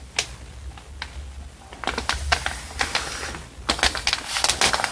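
Wrapping paper rustling and crinkling faintly as it is folded over and pressed flat by hand, with a cluster of sharper crinkles about four seconds in.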